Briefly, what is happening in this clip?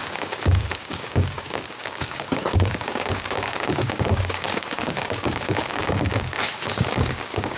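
Heavy rain falling steadily on a tarp and rain jacket, with many sharp knocks and taps among it as stones are picked up and set down to build a fire pit.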